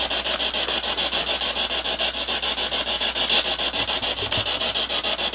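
Ghost-hunting spirit box sweeping through radio frequencies: a steady hiss of static chopped into short pulses several times a second.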